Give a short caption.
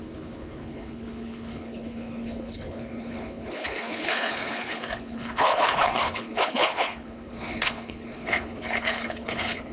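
Dry pet kibble rattling and clattering in a plastic container as a hand scoops and stirs it, in irregular bursts of sharp clicks. A steady low hum runs underneath.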